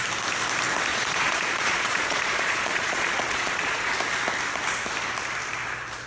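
Congregation applauding steadily with many hands clapping, dying away near the end.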